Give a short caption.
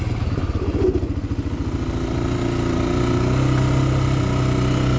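Honda sport ATV's single-cylinder four-stroke engine running at low speed as the quad crawls over roots, the engine note rising and falling as the throttle is opened and eased several times.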